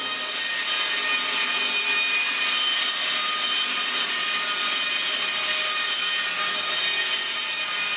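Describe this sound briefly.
Pilous CTR 750 EV band sawmill's blade cutting lengthwise through a squared timber: a steady whine over a sawing hiss.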